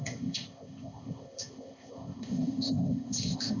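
Light metallic clicks and scrapes as bolts are fitted into the spindle's air cylinder by hand: a few isolated ticks, then a quicker run of clicks in the last second or so. A steady low hum runs beneath.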